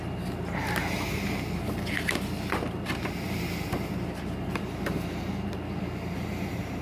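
Paper and packaging being handled: a glossy episode-guide booklet is flipped through and the set's case moved, with a few sharp clicks about two to three seconds in. A steady low hum sits underneath.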